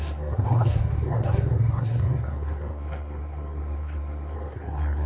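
A steady low rumble, a little louder between about a half and two and a half seconds in, with faint voices over it.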